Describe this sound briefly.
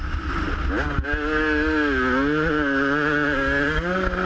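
Motocross dirt bike engine revving up and falling off again and again as the rider works the throttle around the track, with a couple of brief cut-offs, heard from a helmet-mounted camera.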